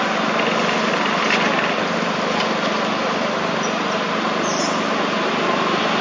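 Steady outdoor background noise with a constant low hum, with a few faint short high chirps about three and a half and four and a half seconds in.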